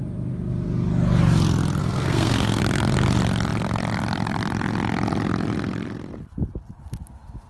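A group of motorcycles passing close and riding off, the engines loudest a second or two in, their pitch dropping as they go by. The sound cuts off abruptly about six seconds in, leaving a few scattered knocks.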